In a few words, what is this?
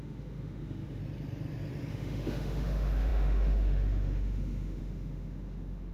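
motor vehicle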